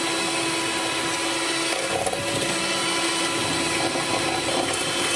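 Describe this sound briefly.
Electric hand mixer running steadily, its beaters whipping eggs and sugar in a stainless steel bowl, with a steady motor hum.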